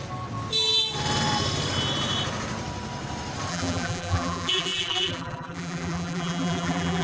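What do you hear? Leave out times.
Road traffic.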